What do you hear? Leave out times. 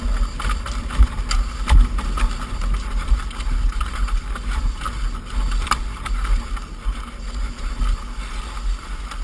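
Mountain bike descending a steep rocky trail: wind rumble on the camera microphone, with tyres crunching over loose rock and the bike and mount rattling and jolting.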